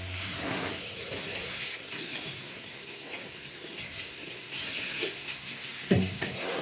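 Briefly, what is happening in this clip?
Masala-coated neiparai fish steaks shallow-frying in oil on a flat griddle (tawa): a steady sizzling hiss, with a few short sharp knocks scattered through.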